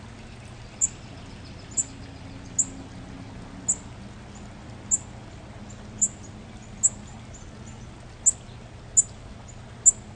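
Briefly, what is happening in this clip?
Northern cardinal fledgling calling.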